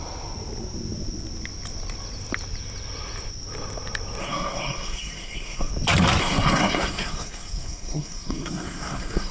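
A steady high insect drone over light handling noises and small clicks. One short, loud, noisy rush about six seconds in stands out as the loudest sound.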